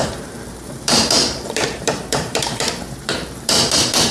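A spoon stirring in a large stainless steel stockpot, knocking and scraping against the pot's wall in irregular clicks, with a few louder knocks.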